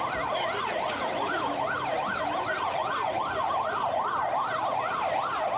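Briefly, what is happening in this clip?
A vehicle siren on a rapid warbling yelp.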